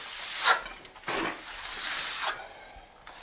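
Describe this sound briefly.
Steel finishing trowel scraping across a packed bed of deck mud (sand-cement mortar) in repeated strokes, smoothing the shower floor to a finish.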